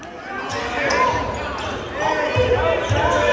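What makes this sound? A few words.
basketball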